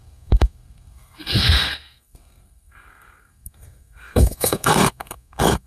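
Handling noise from a camera being moved and set in place: two sharp clicks about half a second in, a short breathy hiss, then a quick cluster of knocks, scrapes and fabric rustling in the second half.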